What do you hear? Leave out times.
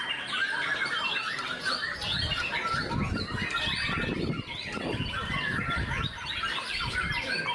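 Many white-rumped shamas singing at once in a contest, a dense overlapping tangle of whistles, trills and chattering calls.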